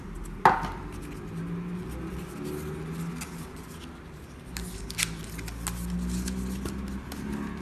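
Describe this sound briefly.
Cardboard box and paper packaging handled by hand: rustling and light taps, with a few sharp clicks.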